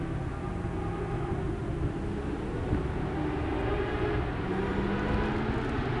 Jacksons Ln, Scarborough, UK - olivers mount road racing 2021 ...
bob smith spring cup ... classic superbikes qualifying ... luhd pm-01 mics to zoom h5 ...